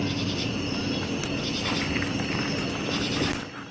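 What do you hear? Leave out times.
Night insects chirping in a steady pulsing chorus over a low steady hum.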